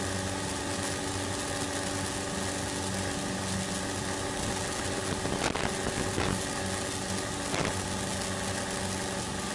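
Cessna light aircraft's engine droning steadily in cruise, as heard in the cockpit, with a few brief sharp crackles about five and a half and seven and a half seconds in.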